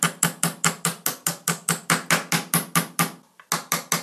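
Small hammer rapidly tapping the trigger-group retaining pin into a Beretta A300 Ultima Patrol shotgun's receiver: quick, even, light taps at about six a second, a short pause about three and a half seconds in, then a few more taps.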